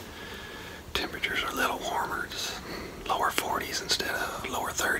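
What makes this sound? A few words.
whisper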